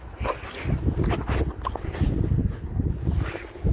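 Soft, scattered rustles and thumps of footsteps on grass as a person and a young puppy walk across a lawn, with a few brief clicks.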